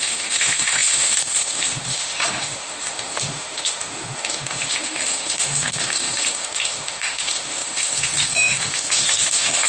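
Whole spices (dried red chillies, bay leaf, fennel seeds, cashews) sizzling and crackling in hot oil in a frying pan as they are tempered, stirred with a slotted spoon.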